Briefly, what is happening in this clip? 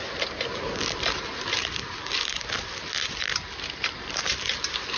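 Bicycle ridden along a road, rattling and clicking irregularly over a low rumble of tyre and wind noise.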